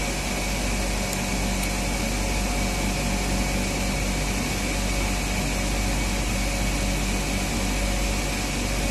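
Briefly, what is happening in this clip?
Steady room hum from running machinery.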